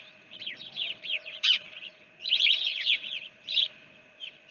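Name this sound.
songbird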